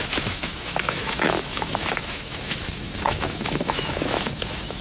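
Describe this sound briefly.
Two topi bulls fighting: irregular sharp knocks and clacks of horns clashing and hooves striking the ground. Under them runs a steady high chorus of insects.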